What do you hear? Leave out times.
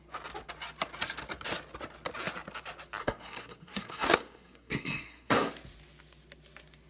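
A cardboard trading-card box and foil card packs being handled on a table: a run of rustles, taps and scrapes.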